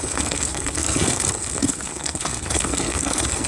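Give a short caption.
A baby buggy rolling along a paved village street: steady crackling and rattling from the wheels and frame over a constant hiss.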